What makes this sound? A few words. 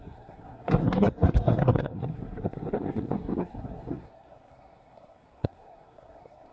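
wind noise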